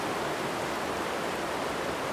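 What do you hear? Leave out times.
River water rushing over rocks in shallow riffles: a steady, even rushing.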